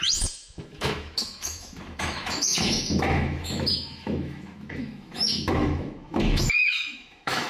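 Pet monkeys giving several short high-pitched squeals, one rising sharply in pitch just after the start, among repeated thumps and knocks.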